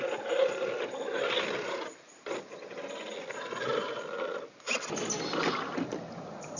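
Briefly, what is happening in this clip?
Whine of a 1/8-scale RC crawler's brushed 550 electric motor and geared drivetrain, rising and falling with the throttle as it climbs over rock.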